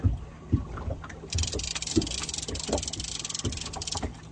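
Water slapping and knocking against the hull of a small anchored boat in irregular low thumps. From about one and a half seconds in, a fishing reel is wound in with a fast, fine clicking that stops near the end.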